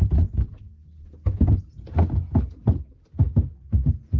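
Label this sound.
stone handling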